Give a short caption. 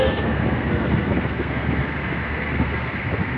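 Heavy truck driving slowly past at close range, its engine giving a steady deep rumble.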